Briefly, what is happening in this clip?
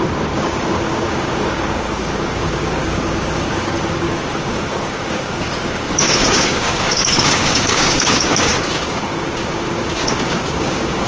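Inside a NABI transit bus under way: the Cummins ISL9 diesel engine's steady drone mixed with road noise.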